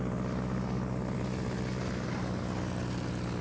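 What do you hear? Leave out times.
North American AT-6D Texan's nine-cylinder Pratt & Whitney R-1340 Wasp radial engine running loud as the plane flies past low with gear down.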